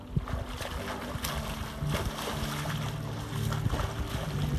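Splashing from a swimmer's freestyle arm strokes in lake water, with a steady low hum underneath that grows stronger about two seconds in.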